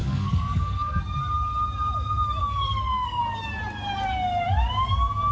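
A wailing siren in slow cycles. Its pitch climbs and holds, slides down over about two seconds, then sweeps quickly back up about two-thirds of the way through and holds again, over a steady low rumble.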